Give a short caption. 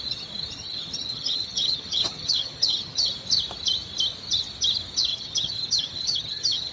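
Meadow insects chirping in a rapid, pulsing high trill that goes on steadily.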